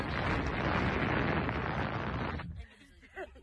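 Wind buffeting the phone's microphone held out through the sunroof of a moving car: a loud rushing noise that cuts off suddenly about two and a half seconds in.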